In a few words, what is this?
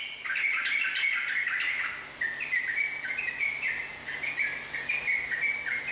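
bulbul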